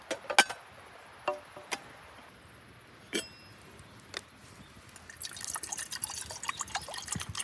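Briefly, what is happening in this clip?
Camp cookware clicking and clinking as it is handled.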